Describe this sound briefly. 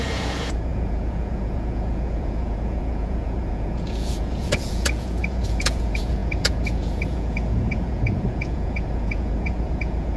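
Car engine idling with a steady low rumble inside the cabin.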